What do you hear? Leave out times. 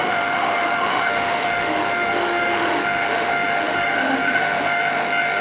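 Japanese level-crossing warning bell ringing in quick, even strokes.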